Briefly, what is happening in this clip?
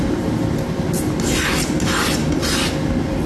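Metal palette knife scraping and scooping thick sculpture paste on a palette, about five short scrapes.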